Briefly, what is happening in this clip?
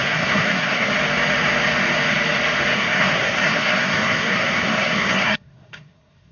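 Wood lathe running steadily while a hand-held turning tool scrapes the face of a small spinning wooden bowl blank.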